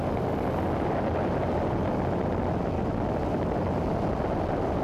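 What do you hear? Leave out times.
Pitts S1S aerobatic biplane in flight: its engine and propeller running steadily at power, mixed with heavy wind rush on the wing-mounted microphone.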